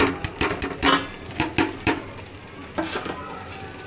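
Fried beef koftas being put into hot, oily onion-tomato masala in a pot: a run of sharp clicks and knocks in the first two seconds, then a steady faint sizzle.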